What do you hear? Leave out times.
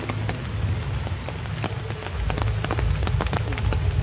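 Water drops pattering on leaves and stones after rain, many small ticks over a steady hiss.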